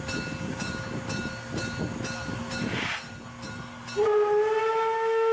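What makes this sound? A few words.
steam whistle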